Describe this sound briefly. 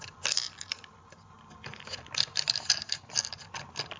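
Hands handling plastic toy trucks and track pieces: irregular clicks, knocks and scrapes.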